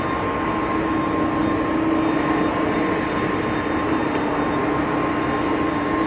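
Jet engines of a Japan Airlines Boeing 767-300 (General Electric CF6) running during the landing rollout: a steady rushing drone with a low hum and a higher whine, the hum dipping slightly in pitch near the end.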